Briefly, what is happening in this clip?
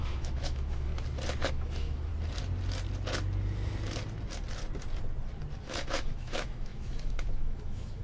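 Plastic layers of a MeiLong 10x10 speed cube being turned by hand, giving a quick, irregular string of clicks and clacks as the cube is solved like a big 3x3.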